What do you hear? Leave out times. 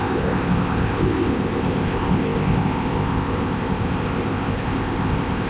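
JR Freight EH500 electric locomotive standing with its equipment running: a steady drone, mostly its cooling blowers.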